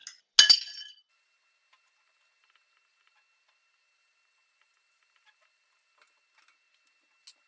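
A sharp metallic clink of copper pipe, two quick strikes with a brief ringing, about half a second in, as a handheld tubing cutter parts the pipe. After that only a few faint small clicks from handling the fittings.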